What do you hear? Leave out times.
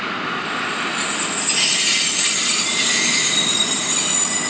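TGM6D diesel-hydraulic shunting locomotive and tank cars running slowly on the track.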